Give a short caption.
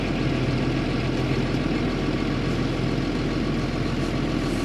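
Claas Jaguar 950 self-propelled forage harvester chopping maize, with a tractor hauling the silage trailer alongside; the engines run in a steady drone with a constant hum.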